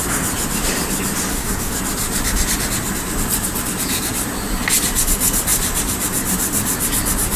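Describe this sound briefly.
Oil pastel rubbing and scratching across paper as colour is laid on in repeated strokes, with a couple of sharp clicks.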